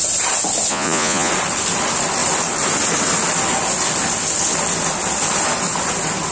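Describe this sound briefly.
Water from a garden hose spraying onto a tiled floor and plants: a steady hiss with splashing.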